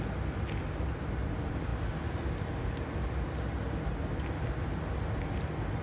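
Steady blower and airflow noise of a biological safety cabinet, with a low hum under it and a few faint clicks from syringe and vial handling.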